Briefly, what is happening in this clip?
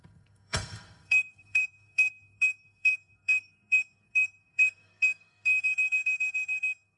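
Secrui plug-in doorbell receiver being plugged into a wall socket with its settings button held: a few plastic clicks and a loud snap as it seats.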